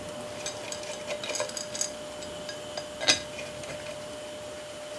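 Small metal clinks and ticks as steel head bolts and washers are handled at the engine's cylinder head: a scattering of light clicks in the first two seconds and one sharper clink a little past three seconds in, over a faint steady hum.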